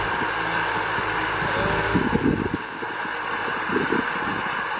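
Kubota M6040SU tractor's diesel engine running steadily as it pulls a disc plough through dry soil, with wind buffeting the microphone in uneven gusts from about two and a half seconds in.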